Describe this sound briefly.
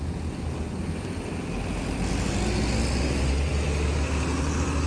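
Heavy diesel truck engines running.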